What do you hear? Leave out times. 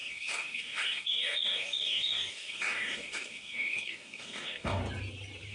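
A flock of native country chickens (nattukoli) clucking and peeping in rapid high chirps throughout.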